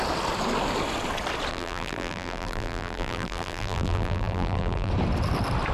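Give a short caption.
Steady rushing of fast-flowing river water.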